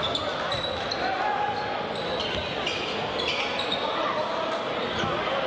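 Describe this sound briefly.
Basketball game in a gym: a steady hubbub of crowd and player voices echoing in the hall, with a basketball bouncing on the hardwood court.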